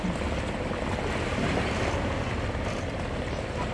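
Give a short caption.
Steady outdoor wind and sea ambience, a hiss of wind on the microphone over open water.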